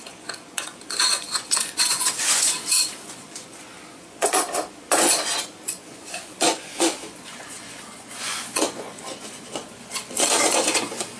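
Clinking and clattering of metal threaded rods and wooden braces knocking against a stainless steel sink, in several short bursts, as the braces are set up to clamp the sink to the countertop.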